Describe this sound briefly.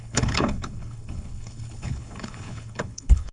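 Irregular knocks and clatter in a small fishing boat as a freshly caught crappie is handled, over a steady low hum.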